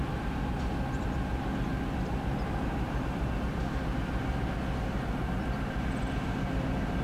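Diesel locomotives hauling a coal train approach at a steady pace, giving an even engine drone with a few held tones.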